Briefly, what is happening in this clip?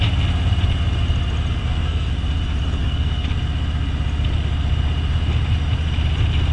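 Touring motorcycle's engine running steadily under way at an even road speed, a continuous low hum heard from the rider's seat, with a thin steady high tone above it.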